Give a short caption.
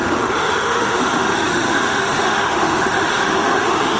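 Hose-fed gas torch burning with a steady rushing roar as its flame heats the ground face of an anvil before hardening.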